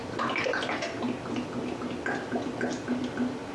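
Cooking oil poured in a stream from a large plastic jug into a frying pan already holding some oil, making a faint, uneven pouring sound with small irregular splashes.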